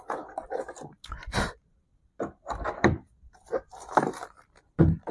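Door hardware being handled on a wooden door: irregular clicks, knocks and scrapes as a metal lever handle is set in place and small fittings are picked up.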